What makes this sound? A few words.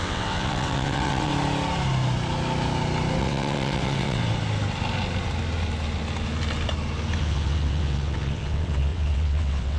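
snowcat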